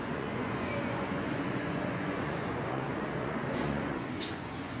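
Steady city traffic noise: a continuous low rumble of passing vehicles, with no clear single event.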